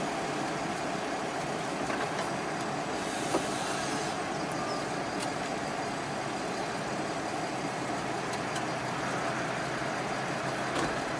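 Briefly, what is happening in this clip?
BMW 325i Convertible's folding steel hard top retracting after a single button press: its mechanism runs with a steady whirr.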